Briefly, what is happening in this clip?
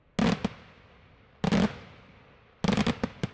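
Daytime aerial fireworks shells bursting in a long string of sharp bangs, each with an echoing rumble. Quick, lighter bangs come first.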